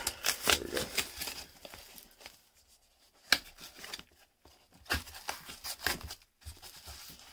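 Cardboard shipping box being torn and pried open by hand: flaps ripping, scraping and rustling in irregular bursts, with sharp taps and clicks. It goes quieter about two seconds in, then picks up again with scrapes and rustling as the hands reach in.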